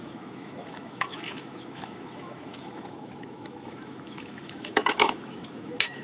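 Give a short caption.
Metal ladle stirring a pot of soup and clinking against the metal cooking pot.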